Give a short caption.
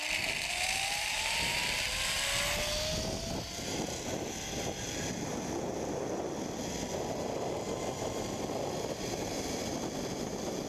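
Zipline trolley's pulley wheels running along the steel cable.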